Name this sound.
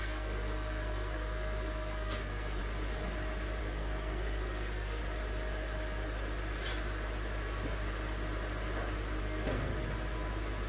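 harvester machinery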